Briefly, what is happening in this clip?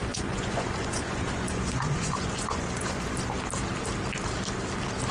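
Small dog licking and smacking at a purée treat squeezed from a tube held by hand: a string of short, irregular wet clicks.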